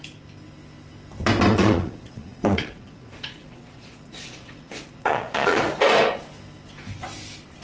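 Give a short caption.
Aluminium pressure-cooker lid being twisted open and lifted off the pot, with metal scraping and clanking against the rim.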